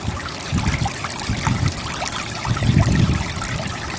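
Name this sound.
outdoor ambience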